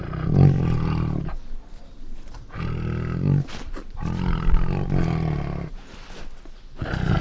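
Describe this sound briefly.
A flock of feral rock pigeons cooing, with wing flapping. After a break, a tiger gives a series of deep roars and growls.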